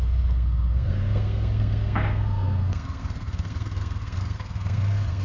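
Yamaha side-by-side's engine running as it is driven off a trailer ramp; its pitch steps up about a second in, and it drops in level around the middle before picking up again.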